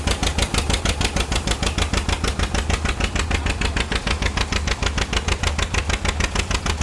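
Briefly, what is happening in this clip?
John Deere 620 tractor's two-cylinder engine running steadily with a fast, even beat, driving the threshing machine by belt.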